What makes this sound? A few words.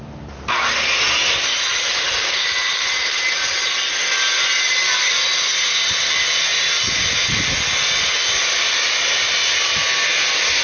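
power tool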